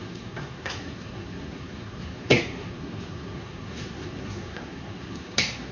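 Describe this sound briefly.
Kitchen cookware and utensils clattering as a pot, lid and containers are handled and set down.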